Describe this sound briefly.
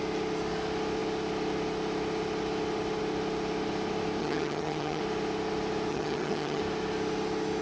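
2018 Doosan Puma 2600 CNC lathe running with a steady hum at an even level, with a few short clicks as the tool turret indexes.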